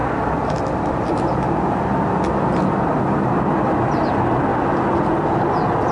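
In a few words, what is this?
engine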